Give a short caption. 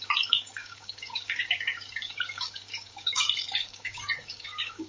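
Sumedang tofu deep-frying in hot oil in a wok: faint, irregular crackling and popping of the bubbling oil, over a low steady hum. The tofu is still soft, early in the frying, before it is turned.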